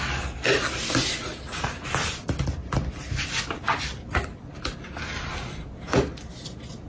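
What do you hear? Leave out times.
Sheets of heavy paper being folded and the folds creased with a bone folder: rubbing strokes along the crease and paper rustling, with a few sharp taps.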